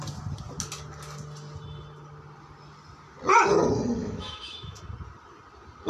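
Black Labrador retriever calling out twice, about three and a half seconds in and again near the end, each call a short loud bark-like yowl that slides down in pitch.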